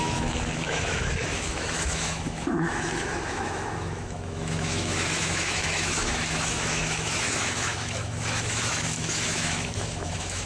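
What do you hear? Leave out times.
Leafy garden plants rustling as a hand pushes in among them, in uneven swells of soft noise, over a faint steady low hum.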